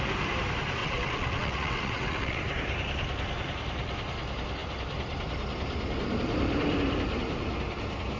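Truck engine running steadily, a continuous low rumble with road noise.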